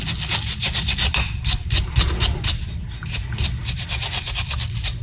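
Small wire brush scrubbing rust off a small metal tool part in quick, faint back-and-forth strokes, about three a second, with one sharper click about one and a half seconds in.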